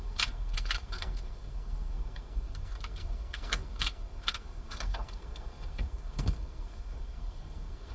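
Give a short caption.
Irregular light clicks and rattles of plastic and metal parts being handled and fitted at a car's steering column around the ignition cylinder housing, over a low steady hum.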